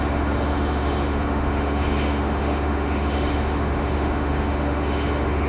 Soundscapes > Other
A Spring Day With Machinery and Birds In A Residential Neighborhood-002
This is part 2 of a 3 part field recording taken one spring day in a neighborhood. There was lots of machinery and birds. The first part feature heavy machinery. This second part features birds, a dog barking and chainsaw.